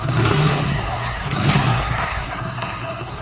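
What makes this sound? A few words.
motorcycle engine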